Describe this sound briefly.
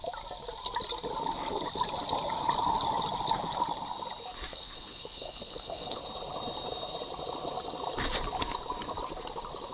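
Scuba diver breathing through a regulator underwater.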